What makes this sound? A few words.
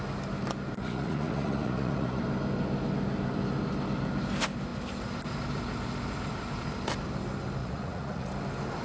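excavator engine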